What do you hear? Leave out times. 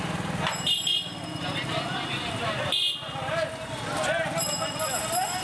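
Busy street noise: a motor engine hums and people talk, with repeated bursts of a high-pitched tone.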